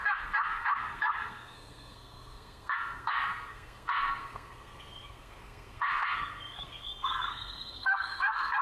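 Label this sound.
turkey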